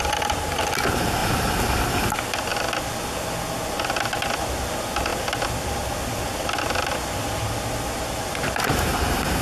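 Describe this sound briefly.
Camcorder handling noise.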